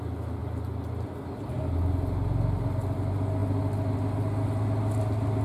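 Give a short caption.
KiHa 54 diesel railcar idling steadily with a low engine hum.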